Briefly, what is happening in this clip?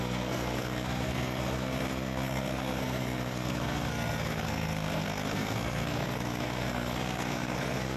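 Diesel engines of a Mahindra 585 DI XP Plus tractor hauling a trolley heaped with soil through sand, with a Mahindra Arjun 555 pushing from behind, both working under heavy load.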